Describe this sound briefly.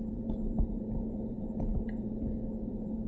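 Steady low electrical hum of the recording setup, with a few faint taps from a stylus writing on a tablet.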